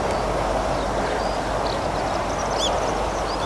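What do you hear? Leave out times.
Steady rumble of an Airbus A330 airliner's jet engines on approach and landing, heard from a distance.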